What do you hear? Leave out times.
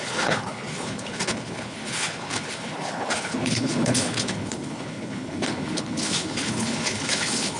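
Light kitchen handling sounds: fresh herb leaves rustling and scattered small clicks as they are picked over into a stainless steel colander.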